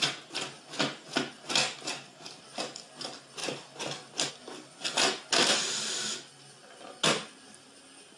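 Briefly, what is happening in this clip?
Inkjet printer printing a page. The print head shuttles back and forth in quick, evenly spaced strokes.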